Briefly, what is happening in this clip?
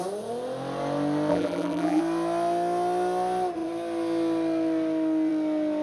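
Hyundai Genesis Coupe 3.8 race car's V6 engine running on a chassis dyno through a sequential gearbox.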